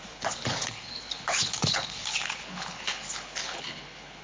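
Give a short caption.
Table tennis rallies: the celluloid ball clicking back and forth between the rubber bats and the table in quick, irregular strings of sharp knocks.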